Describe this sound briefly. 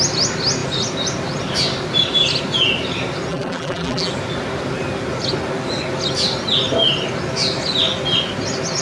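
Birds calling.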